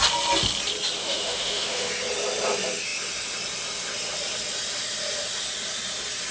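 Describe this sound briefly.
Airbrush spraying paint.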